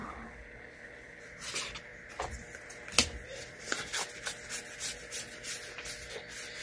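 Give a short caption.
Magic: The Gathering cards being handled and flipped through one by one: soft slides and small clicks of card stock.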